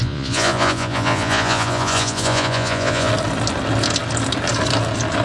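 Engine coolant pouring out of a disconnected hose at an L5P Duramax's fuel coolant pump and splashing below, the splatter growing much louder about half a second in. A steady low hum runs underneath.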